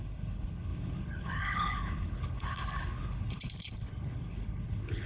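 A raven calling twice, two drawn-out arching caws about a second apart. A short cluster of sharp clicks follows about three and a half seconds in.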